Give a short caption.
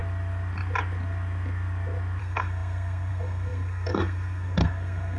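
Computer mouse clicking: about six short, sharp clicks at irregular intervals.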